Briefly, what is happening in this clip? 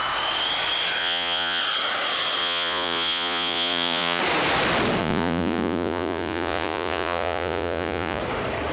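Lockheed Martin F-22 Raptor's twin Pratt & Whitney F119 turbofan engines on landing approach.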